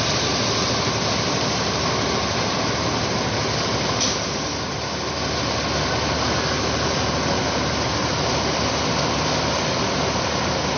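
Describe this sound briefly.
Lotey-787 combine harvester running steadily under load, its engine and threshing drum working as it cuts and threshes the standing crop.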